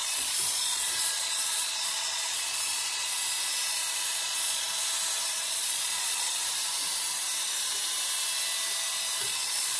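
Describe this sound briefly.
Corded electric hair clippers running steadily as they are pushed over the scalp, cutting through about four weeks of hair growth; an even, high-pitched buzz with a few soft knocks.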